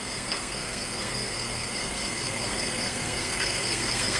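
A cricket chirping in a rapid, even pulse, about four to five chirps a second, over a steady hiss, with a few faint ticks.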